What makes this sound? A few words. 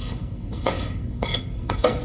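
pot scraping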